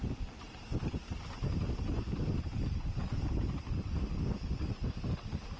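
Wind rushing over a helmet-mounted camera's microphone at speed on a mountain bike, with the rumble of tyres on a dirt trail and irregular knocks and rattles as the bike hits bumps.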